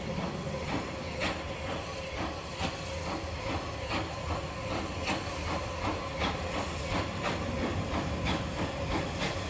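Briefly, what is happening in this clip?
West Country class steam locomotive 34092 'City of Wells', a three-cylinder Bulleid Light Pacific, working a train towards the listener. Its exhaust beats come in a steady rhythm over a constant hiss of steam, and grow louder as it draws near and comes alongside.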